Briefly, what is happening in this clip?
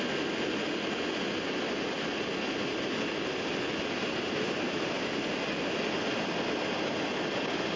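Ultralight aircraft's engine and propeller running steadily in flight, heard from on board.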